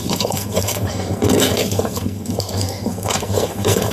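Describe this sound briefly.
Metal spoon stirring and scraping in a metal pot of thick ogbono soup, in irregular bursts of clatter with quieter pauses between.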